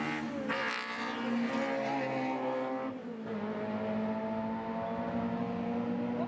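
Drag-racing cars' engines at full throttle down the strip. The pitch climbs and drops back at gear changes about half a second in and again about three and a half seconds in, then holds high.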